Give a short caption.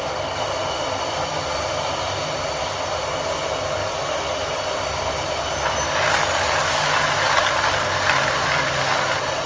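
Gas burner running steadily under a pan of clams boiling in broth, with a steady hiss and bubbling. A few brief clicks are heard now and then.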